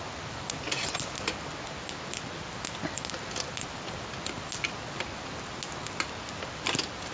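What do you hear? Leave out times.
Small wood campfire crackling, with sparse, irregular sharp pops and snaps over a quiet background.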